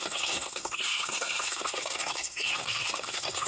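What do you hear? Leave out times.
Cream being shaken hard by hand in its closed pot, sloshing in a fast, steady rhythm. The cream is starting to turn: small lumps of butter are forming.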